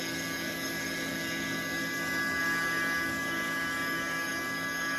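CNC milling machine cutting a scooter rim under flood coolant: a steady machining whine made of many steady tones over a hiss of coolant spray, swelling slightly about halfway through.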